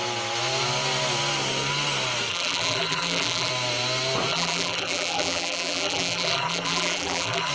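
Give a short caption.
Chainsaw running continuously, its engine note wavering up and down as it works on a fallen tree.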